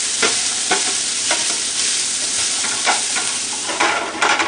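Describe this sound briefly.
Sausage, onion, celery and garlic sizzling in a nonstick frying pan.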